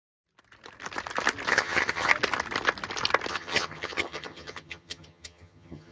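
A crowd clapping: the applause starts about half a second in, grows dense, then thins out to a few last separate claps near the end.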